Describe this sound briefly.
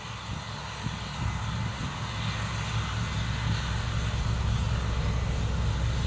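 Case IH Axial-Flow 9120 combine harvester running while it cuts wheat: a steady low diesel rumble with a rushing hiss from the header and threshing machinery. It grows steadily louder as the combine drives closer.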